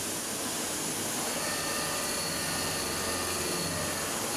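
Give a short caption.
The milling spindle of a Parpas TMT50 head cuts a pocket into a clamped metal block with a long end mill, making a steady machine hum with a fine rapid chatter.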